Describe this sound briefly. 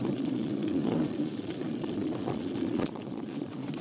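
Bicycle riding along a dirt track: steady rolling noise of the tyres on the ground.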